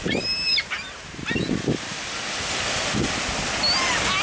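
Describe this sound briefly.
A flock of gulls calling.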